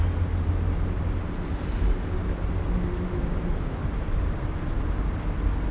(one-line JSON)
{"title": "Athens, Metropolitan hotel - hotel yard", "date": "2015-11-06 09:57:00", "description": "(binaural) ambience of the hotel yard. a place meant to relax near a fountain in the back of the hotel. but there is a lot of traffic noise trapped here from a nearby expressway as well as from air conditioning units. it was rather impossible to relax and have a quiet conversation. (sony d50 + luhd pm-01)", "latitude": "37.94", "longitude": "23.70", "altitude": "9", "timezone": "Europe/Athens"}